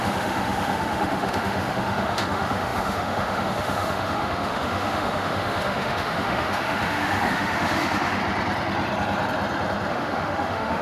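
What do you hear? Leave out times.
Engine of concrete-pouring machinery running steadily.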